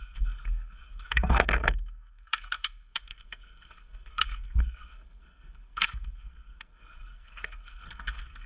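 Single-cylinder Honda trail motorcycle engine idling low. Over it come scattered knocks, scrapes and rustles as the bike is handled among fallen bamboo and brush. The loudest is a rough scraping rush about one and a half seconds in.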